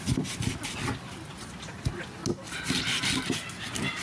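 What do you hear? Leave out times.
Cleaver chopping through a whole fish into steaks.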